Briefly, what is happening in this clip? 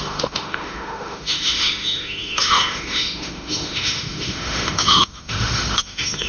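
A metal spoon scooping yogurt and clinking against ceramic bowls, a few light clicks.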